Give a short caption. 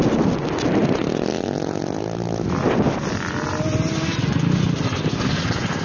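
Off-road vehicle engines running and revving up and down repeatedly.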